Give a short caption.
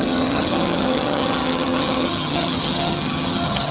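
2010 Yamaha WR250R's single-cylinder four-stroke engine pulling under throttle on a dirt trail.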